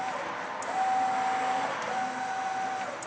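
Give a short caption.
Mimaki GP-604 direct-to-garment inkjet printer printing onto a t-shirt.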